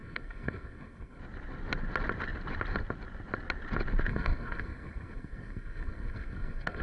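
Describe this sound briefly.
Mountain bike riding fast down a dirt trail: a continuous rush of tyre and trail noise that swells and fades, broken by frequent sharp knocks and rattles as the bike hits bumps.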